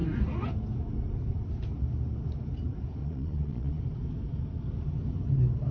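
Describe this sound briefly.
Steady low rumble.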